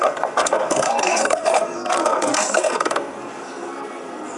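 A coin pushed into a coin-operated kiddie ride's coin mechanism, with a quick run of metallic clicks and rattles as it drops through. The clicking stops after about three seconds.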